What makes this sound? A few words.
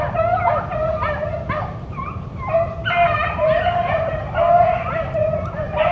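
hounds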